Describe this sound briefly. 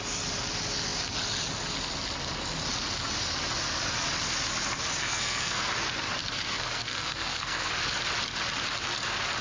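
Water from a hose spray nozzle washing concrete buildup off a concrete mixer truck's metal chute: a steady hiss of spray striking and running down the chute, like a heavy rainstorm.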